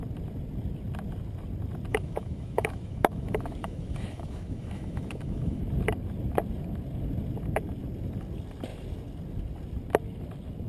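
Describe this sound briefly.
Riding a road bicycle: wind rumbling on the microphone over a steady road rumble.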